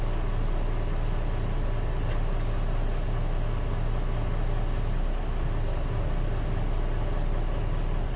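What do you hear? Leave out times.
Heavy Mercedes-Benz Actros SLT truck's diesel engine running steadily and deep while stationary, heard from inside the cab, with its hydraulic pump switched on to lift the trailer.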